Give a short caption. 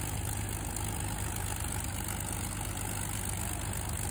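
De Havilland Mosquito's Rolls-Royce Merlin V12 piston engine running steadily at idle after start-up.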